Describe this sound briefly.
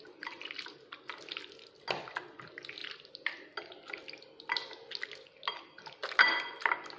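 A hand squishing chicken lollipop pieces through a thick curd and spice marinade in a glass bowl.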